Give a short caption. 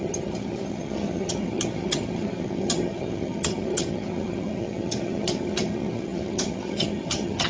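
Steady mechanical hum, with sharp metallic clinks and taps from hot iron tongs being handled and worked at the anvil.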